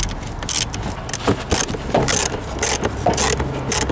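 Socket ratchet clicking in short rasping runs, about two a second, as hose-clamp screws and a bolt are being undone.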